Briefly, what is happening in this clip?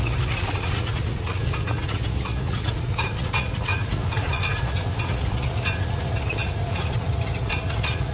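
Fendt 936 Vario's 9.0-litre six-cylinder diesel running steadily under load, pulling an Amazone Cayros reversible plough, with the hiss and clatter of the plough bodies cutting through the soil over the low engine hum.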